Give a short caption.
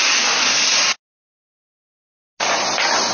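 Spray paint hissing from an aerosol can in a steady spray.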